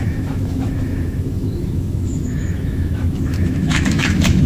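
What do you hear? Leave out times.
A Belgian Malinois panting hard, with quick scratchy clicks of its claws scrabbling on pine bark as it climbs the tree.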